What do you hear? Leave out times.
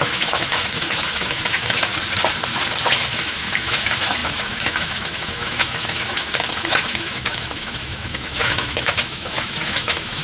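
Gizzards sizzling as they fry in hot oil in a nonstick pan: a steady hiss with frequent sharp spattering pops. A nylon slotted spoon stirs and scoops through them.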